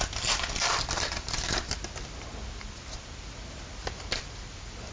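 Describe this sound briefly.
A 2018 Donruss baseball card pack's foil wrapper being torn open and crinkled.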